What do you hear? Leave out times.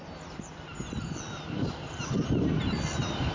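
Road traffic noise, with vehicles passing that swell and fade.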